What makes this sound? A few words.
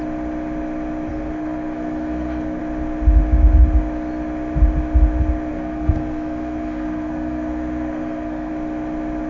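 machine hum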